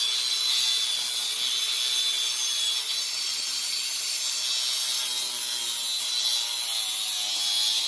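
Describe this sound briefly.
Angle grinder cutting continuously into the metal housing of a combined fuel pressure regulator and fuel filter: a loud, steady grinding hiss.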